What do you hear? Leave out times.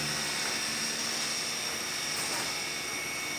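CNC milling machine's spindle running as an end mill cuts a cast gearbox casing: a steady, loud machine whine with high tones, and lower tones that shift a few times.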